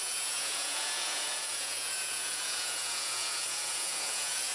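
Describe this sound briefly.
Power woodworking tools cutting and planing a piece of cypress, in several spliced clips.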